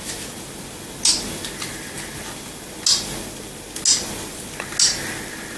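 Five sharp, light clicks about a second apart in a quiet room.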